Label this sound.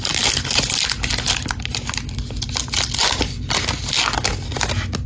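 foil wrapper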